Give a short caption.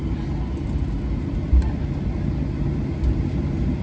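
Cabin noise of a Boeing 737-800 rolling out on the runway after landing: a steady low rumble from the wheels and engines, with a few low thumps.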